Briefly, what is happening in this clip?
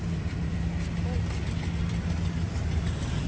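A steady low engine hum, even and unchanging, with faint voices behind it.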